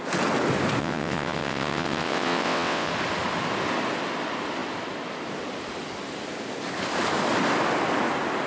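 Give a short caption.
Ocean surf.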